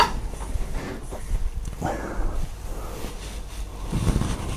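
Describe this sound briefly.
Shuffling, rustling and scattered knocks and clicks as a man gets up from his chair and reaches under a table to pick up a pet ferret.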